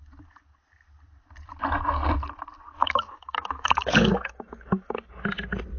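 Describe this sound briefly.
Water sloshing and splashing at the surface as a diver in a wetsuit moves and sinks into shallow river water.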